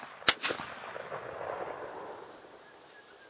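Beretta 686 Silver Pigeon I over-under shotgun fired twice, the two shots under a second apart. The report echoes and dies away over the next couple of seconds.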